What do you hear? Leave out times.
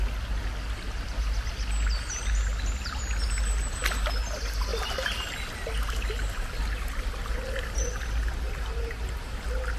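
Water lapping and trickling against a kayak's hull on a river, over a steady low wind rumble on the microphone.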